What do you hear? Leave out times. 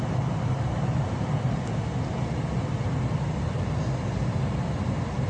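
Steady road and engine rumble heard from inside a moving car.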